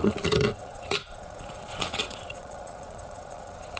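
Carbon fibre drone frame plates clattering against each other and the wooden tabletop, with one sharp click about a second in, then a few softer crinkles of a plastic parts bag being handled.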